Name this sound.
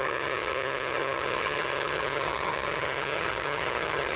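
jet engine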